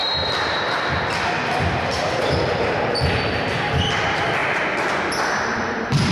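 A volleyball thudding on a hall floor and being struck, with players' voices, over several seconds; a sharper hit comes about six seconds in.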